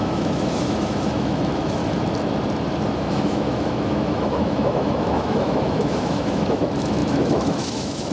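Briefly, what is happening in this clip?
KiHa 110 series diesel railcar running at speed, heard from inside the cabin: a steady rumble of engine and wheels on the rails.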